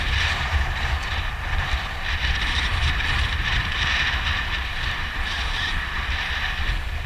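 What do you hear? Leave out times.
A mountain bike rolling along a dirt singletrack, with a steady buzz of tyres and drivetrain. Heavy wind rumble on the camera microphone runs under it.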